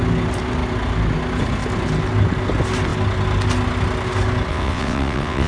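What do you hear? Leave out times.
Diesel engine of a 2003 International 7600 rollback truck idling with a steady droning hum.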